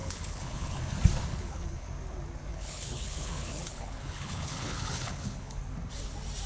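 A felled pine hits the ground with one sharp thud about a second in, over the steady running of the Rottne H21D harvester's John Deere 9.0-litre six-cylinder diesel. From about two and a half seconds in, a hissing rasp sets in as the harvester head feeds and delimbs the stem. It breaks off briefly near the end, then starts again.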